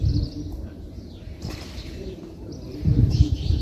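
Outdoor ambience with faint bird chirps and a low rumble that drops away after the first half-second and swells again near the end.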